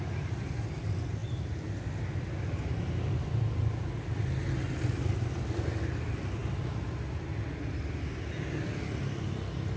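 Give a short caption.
Road traffic passing by: cars and motorbikes driving along the street, a continuous low engine and tyre rumble that swells a little as vehicles come close.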